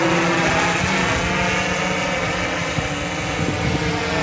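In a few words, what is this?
drone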